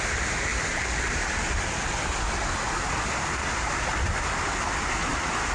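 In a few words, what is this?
waterfall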